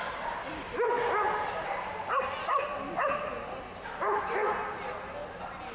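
A dog barking: about seven sharp, loud barks, mostly in pairs, over a few seconds, with a steady hum of the hall behind.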